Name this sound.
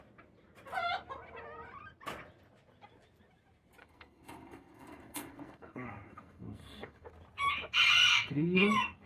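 rooster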